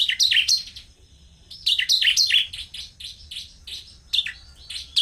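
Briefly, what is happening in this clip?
Bar-winged prinia (ciblek) singing.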